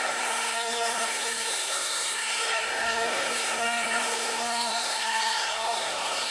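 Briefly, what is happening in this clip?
Electric hand planer running continuously with a high motor whine as it cuts a wide board.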